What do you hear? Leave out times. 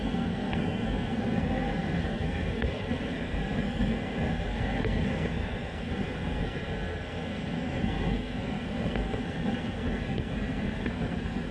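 Motorcycle engine running at a steady cruise.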